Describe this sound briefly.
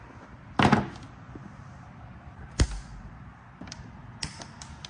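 A few faint, scattered clicks and knocks.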